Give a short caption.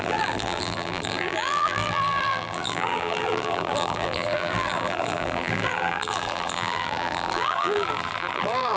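Basketball dribbled and bouncing on a hardwood gym floor during play, amid overlapping shouts and chatter from players and spectators, echoing in a large gym.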